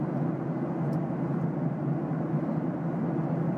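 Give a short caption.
Steady cabin noise of a jet airliner at cruising altitude: an even, unbroken rush of engine and airflow noise, mostly low and midrange.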